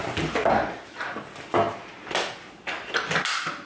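Hard plastic parts of a cordless stick vacuum and its attachments being handled and set down: an irregular string of clacks and knocks with some rustling.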